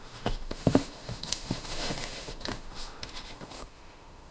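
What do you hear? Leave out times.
Sourdough dough being stretched and folded by hand in a mixing bowl.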